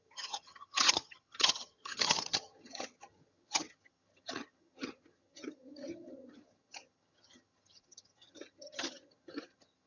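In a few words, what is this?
chewing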